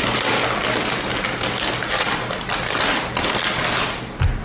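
A run of irregular sharp clicks and taps, a few a second.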